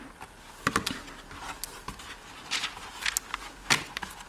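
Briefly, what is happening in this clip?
Stiff pages of a stamp stockbook being turned and handled.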